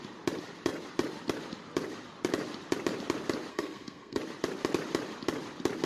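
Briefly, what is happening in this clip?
Fireworks going off in a rapid barrage.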